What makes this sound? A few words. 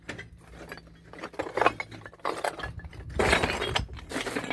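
footsteps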